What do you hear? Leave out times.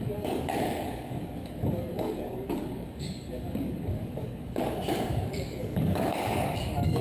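A squash rally.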